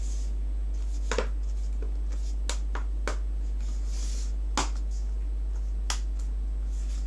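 A handful of sharp small clicks and taps as laptop parts are handled and fitted during reassembly, the loudest nearly five seconds in, over a steady low electrical hum.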